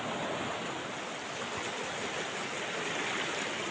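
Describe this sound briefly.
Fast, shallow mountain river rushing over rocks.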